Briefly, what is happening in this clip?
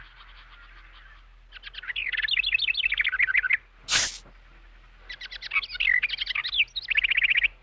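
A bird twittering in fast chirping trills, in two runs with a pause between them.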